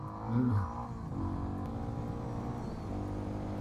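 Motorcycle engine running at a steady cruise on a mountain road, with a short rise in revs about half a second in.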